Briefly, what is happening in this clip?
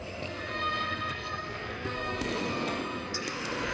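Badminton rally: sharp racket hits on the shuttlecock, several times, with people's voices in the background.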